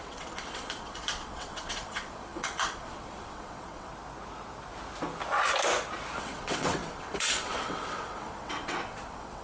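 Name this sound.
air rifle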